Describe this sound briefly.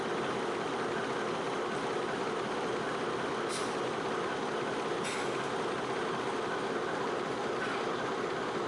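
Heavy engine on a railroad locomotive or crane car, running steadily at close range.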